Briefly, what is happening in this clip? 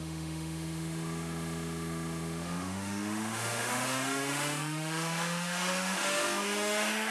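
Honda K24 four-cylinder engine under full load on a chassis dyno.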